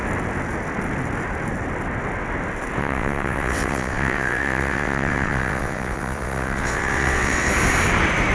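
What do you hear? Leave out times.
Electric motor and propeller of an FPV-Raptor 1600 model plane whining in flight, picked up by its onboard camera along with heavy wind rush.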